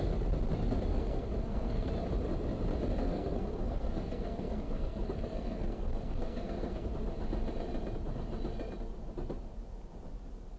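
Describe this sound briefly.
Freight train cars rolling past at close range, steel wheels running on the rails.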